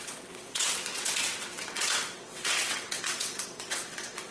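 Clear plastic disposable pastry bag crinkling and crackling in the hands as it is opened and folded over, in a run of irregular crackles.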